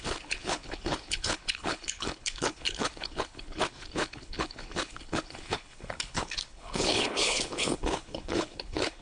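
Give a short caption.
Close-miked crunching and chewing of spring bamboo shoots, a dense run of crisp crackles from bites and mastication, mixed with the fibrous tearing of shoots peeled apart by hand.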